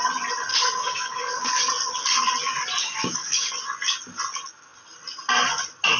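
A black cooking spoon stirring chickpeas and ginger-garlic paste through a wet gravy in an aluminium pressure cooker, scraping and knocking against the pot. The sharpest, loudest clacks come a little over five seconds in.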